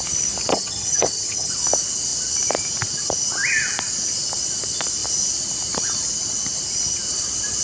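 Crickets and other night insects chirring steadily in a high-pitched band, with a few faint scattered clicks and one short higher tone about halfway through.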